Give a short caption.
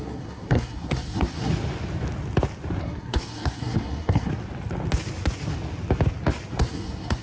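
Fireworks going off.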